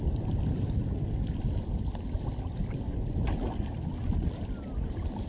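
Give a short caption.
Wind buffeting the microphone in a low, gusting rumble, with small waves lapping against a stony shore.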